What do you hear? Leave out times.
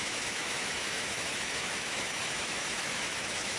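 Multi-tiered waterfall.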